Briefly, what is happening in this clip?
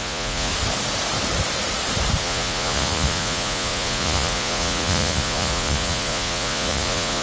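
Waterfall pouring steadily: a dense, even rush of falling water, with irregular low thumps underneath.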